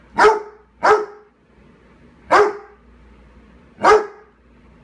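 A Bassador (basset hound–Labrador cross) barking four times at a gnome figurine: two barks close together, then two more about a second and a half apart.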